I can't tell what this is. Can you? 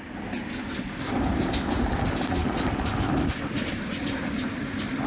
Sound effects > Vehicles
final bus 35
Bus Sound captured on iphone 15 Pro.
bus, finland, hervanta